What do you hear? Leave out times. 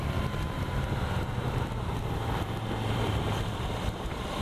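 Motorcycle engine running under way, its pitch rising and falling several times as the rider accelerates and eases off through the bends. Wind rushes over the helmet-mounted microphone.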